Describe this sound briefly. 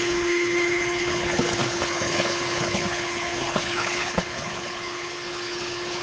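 Shop-Vac wet/dry vacuum switched on.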